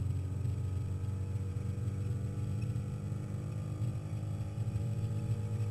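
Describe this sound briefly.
Alpine A310 race car's engine heard from inside the cabin at speed on track.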